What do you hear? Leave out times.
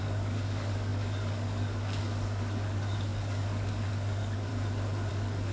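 Steady low hum under a pot of soup boiling on a gas burner, with a few faint clicks of a metal spoon in the pot as light soy sauce is added and stirred in.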